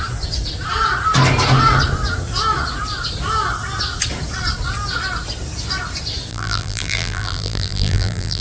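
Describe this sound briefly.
Birds calling outside.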